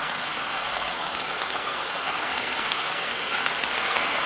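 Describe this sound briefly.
A live-steam miniature locomotive running along the track, with a steady hiss of steam over rolling wheel and rail noise.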